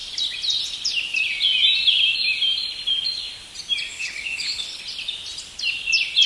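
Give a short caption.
Many small birds chirping and twittering without pause, a dense chorus of quick high chirps and trills.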